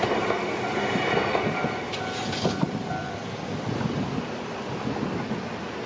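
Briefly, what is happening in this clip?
Japanese level-crossing warning bell ringing in a steady repeating pattern while a Shizuoka Railway electric train passes over the crossing. The train's wheels clack over the rail joints.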